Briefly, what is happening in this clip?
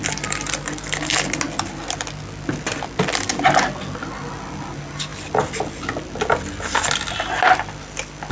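Unboxing handling of a small cardboard box, a pen in a plastic sleeve and a paper instruction leaflet on a desk.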